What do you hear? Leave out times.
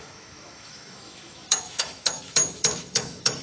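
Hammer blows on a steel punch held against a stuck nut, metal on metal with a short bright ring on each blow, to loosen it without a wrench.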